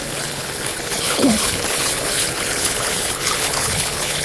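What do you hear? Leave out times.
Road traffic, with a motor scooter passing on a wet street.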